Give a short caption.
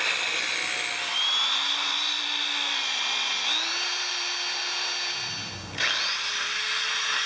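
Corded electric drill driving a long drill bit down through the centre of a log. The motor whine rises as it spins up and climbs in steps.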